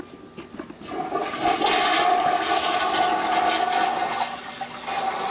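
Toilet flushing: a few light knocks, then water rushing loudly for about three seconds with a steady whistling tone over it, dying away near the end.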